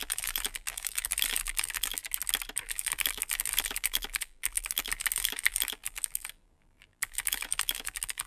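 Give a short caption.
Typing on a Tesoro Excalibur SE Spectrum keyboard with clicky, tactile Gateron-made optical blue switches.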